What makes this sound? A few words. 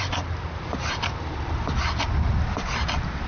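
knife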